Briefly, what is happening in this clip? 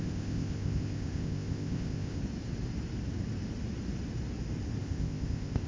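Jet airliner cabin noise: a steady low rumble of engines and rushing air, heard from inside the passenger cabin as the plane comes in to land.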